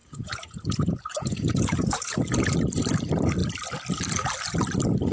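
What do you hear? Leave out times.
Water sloshing and pouring in irregular surges from a plastic basin tipped into a pond, as shrimp fry are released.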